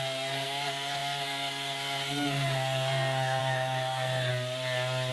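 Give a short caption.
Air-powered random orbital sander running on plywood, a steady whine over a hiss of air.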